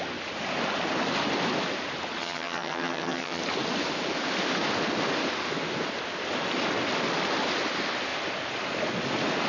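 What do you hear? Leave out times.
Small waves lapping and washing onto a sandy shore, with a light breeze on the microphone.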